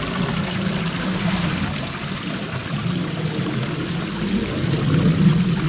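Flowing water running with a steady rush.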